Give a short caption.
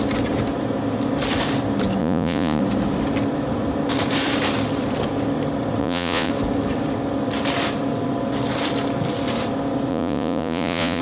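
Thin plastic shopping bag rustling and crinkling in irregular bursts as it is handled and opened out, over a steady background hum.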